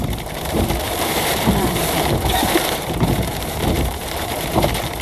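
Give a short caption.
Hail and rain hitting the roof and windscreen of a stationary car, heard from inside the cabin as a steady dense patter of many small irregular taps.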